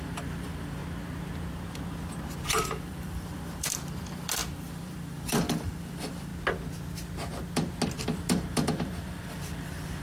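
Metal ladder knocking and clinking against the side of a VW bus as it is gripped and handled, in sharp irregular knocks, the loudest about a third of the way in. A steady low hum runs underneath.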